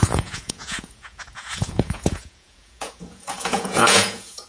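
A phone being handled close to its microphone: rubbing and a few sharp knocks, then a short, loud, breathy grunt about four seconds in.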